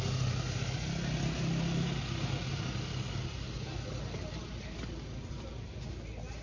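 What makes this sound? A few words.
vehicle engine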